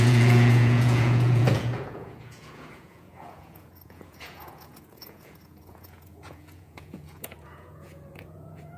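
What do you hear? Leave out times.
Electric garage door opener raising the door.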